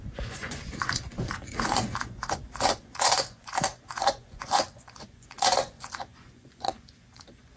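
Bearded dragon biting and chewing crunchy food: a run of crisp crunches, about two a second, loudest in the middle and tailing off into a few faint clicks near the end.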